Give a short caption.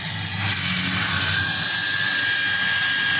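Combination wood moulder and multi-spindle drilling machine running, its motors and cutter heads giving a steady mechanical whine.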